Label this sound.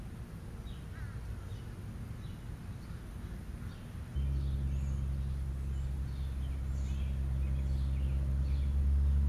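engine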